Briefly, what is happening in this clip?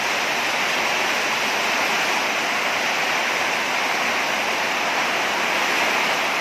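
Heavy storm rain falling hard in strong wind.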